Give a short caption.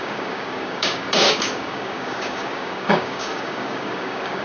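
Staple gun driving staples through screen netting into a pine 1x2 frame.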